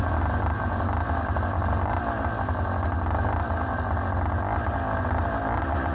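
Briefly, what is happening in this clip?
Small two-stroke motorized-bicycle engine running steadily while riding along, holding a fairly even speed with only slight rises and dips in revs.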